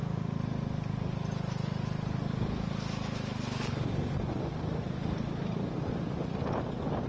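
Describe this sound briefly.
Vespa GTS 250 i.e. scooter's single-cylinder four-stroke engine running steadily at low speed in traffic, with wind noise on the microphone.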